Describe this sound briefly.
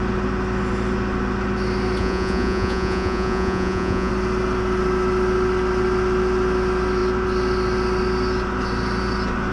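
John Deere 310SG backhoe's diesel engine running steadily, heard from inside the cab, its pitch dipping slightly a few times.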